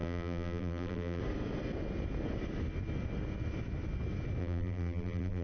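A 2004 Polaris Pro X 550 snowmobile's two-stroke engine running steadily under way, breathing through an aftermarket Snow Stuff exhaust can, with a thin steady high whine over it.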